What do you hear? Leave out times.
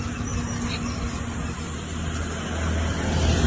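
Road traffic: a steady low engine hum.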